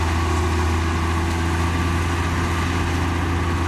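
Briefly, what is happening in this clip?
Heavy diesel engine of earthmoving machinery running steadily.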